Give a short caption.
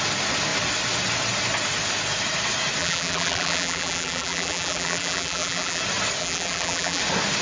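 Large vertical band sawmill running and ripping a log into slabs: a loud, steady hissing rush of the blade through the wood, with a faint whine underneath.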